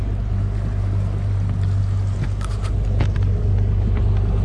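300 hp outboard motor running steadily at trolling speed, a constant low drone, with a few brief faint ticks about halfway through.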